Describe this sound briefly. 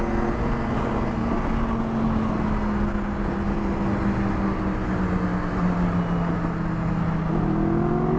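Motorcycle engines running steadily at highway cruising speed over a constant rush of road and wind noise.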